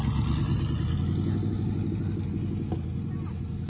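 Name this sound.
car engine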